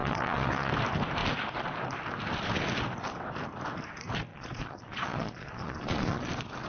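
Skis sliding and carving through soft snow, a continuous hissing scrape that swells and eases with each turn.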